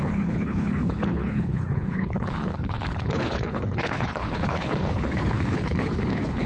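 Motorcycle engines running steadily at road speed, with wind buffeting the microphone.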